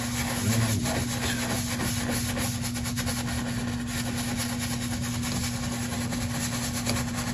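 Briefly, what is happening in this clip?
Paintbrush bristles rubbing and scrubbing thin acrylic paint across a stretched canvas in continuous strokes while blending clouds.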